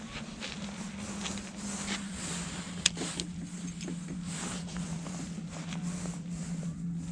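Clicks and ticks from handling an ice-fishing rod's spinning reel, the sharpest about three seconds in, over a steady low hum that slowly sinks in pitch and a low rumble.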